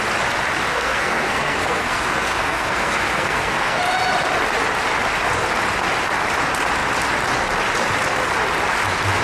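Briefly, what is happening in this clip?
Audience applauding, growing gradually a little louder.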